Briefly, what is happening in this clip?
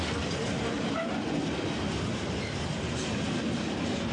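Freight train of container flat wagons rolling past close by, a steady loud noise of wagon wheels running on the rails.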